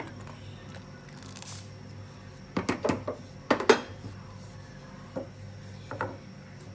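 Wooden spoon stirring milk and vermicelli in a cooking pan, knocking against the pan in scattered clicks and knocks, loudest in a cluster two and a half to three and a half seconds in, over a steady low hum.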